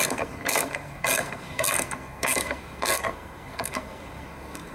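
Hand socket ratchet clicking in short swings, about six strokes just over half a second apart, as a bolt on a motorcycle exhaust mounting bracket is tightened, with a couple of lighter clicks near the end.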